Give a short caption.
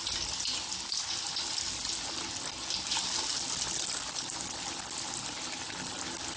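Hot oil sizzling and crackling in an aluminium wok as pieces of grated-cassava getas deep-fry over medium heat.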